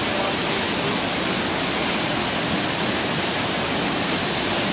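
Waterfall pouring into a rocky pool: a steady, even rush of falling and churning water.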